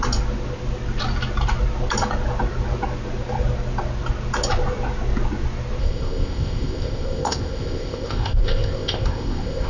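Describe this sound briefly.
Computer mouse and keyboard clicks, scattered and irregular, over a steady low hum.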